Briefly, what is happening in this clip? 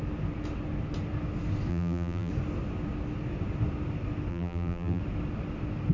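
Hamburg U-Bahn DT4 metro train running, heard from inside the car: a steady rumble of wheels on track under a constant hum, with occasional knocks.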